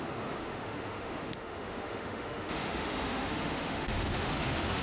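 Steady rushing roar of falling water from the La Fortuna waterfall, louder in two steps, sharply about four seconds in, with one brief click about one and a half seconds in.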